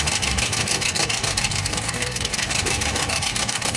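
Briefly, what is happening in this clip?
1926 Ford Model T's four-cylinder flathead engine idling steadily, with a fast, even run of firing pulses.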